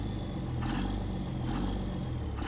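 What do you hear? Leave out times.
Cummins 5.9 L inline-six diesel being cranked by its starter without catching, a steady rhythmic pulsing over a high starter whine. It will not fire because the VP44 injection pump has lost its prime and no fuel is reaching it.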